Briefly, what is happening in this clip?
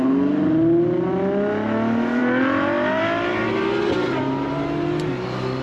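Ferrari supercar engines accelerating, climbing in pitch in repeated sweeps.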